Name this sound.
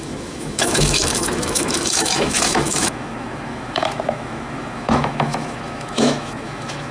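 storage container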